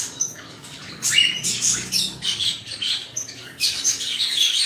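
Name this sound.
cockatiel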